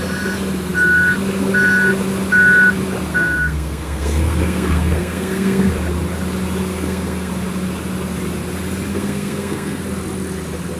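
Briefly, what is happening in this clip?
Komatsu WA320 wheel loader's diesel engine running steadily, its pitch wavering a little as it works.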